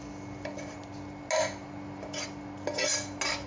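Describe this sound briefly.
Metal spoon scraping and knocking against a wok as fried eggplant and boiled eggs are pushed out of it into a bowl.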